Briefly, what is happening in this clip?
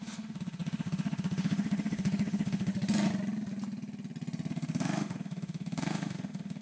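Engine of a motorcycle plow built on an SYM underbone motorcycle, running through a loud replacement exhaust. It holds a steady running note and lets out about ten short sharp bangs at irregular intervals as the throttle is blipped.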